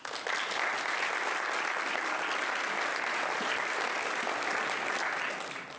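Audience applauding: many hands clapping at once, starting shortly after the start and fading out near the end.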